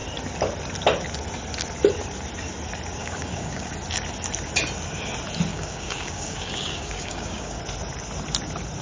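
A crowd of young puppies eating kibble mixed with wet dog food: scattered crunching and smacking clicks, with two short squeaky sounds about one and two seconds in.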